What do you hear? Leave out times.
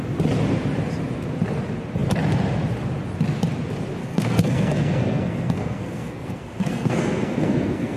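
Aikido practice on mats: many pairs pinning and throwing, with scattered thuds and slaps of bodies and hands on the mats over a continuous murmur of voices in a large gym hall.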